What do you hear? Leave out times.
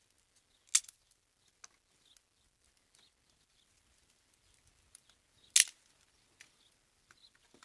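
Dry firewood sticks being handled and a small wood fire being lit with matches.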